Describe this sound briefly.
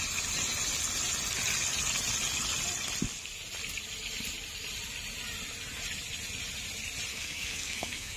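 Pieces of rohu fish, rubbed with turmeric and salt, sizzling as they fry in hot oil.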